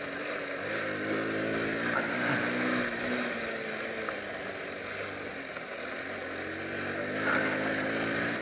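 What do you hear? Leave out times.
Honda C90's small single-cylinder four-stroke engine running as the bike is ridden over a rough dirt trail, its revs rising and falling several times as the throttle is opened and closed.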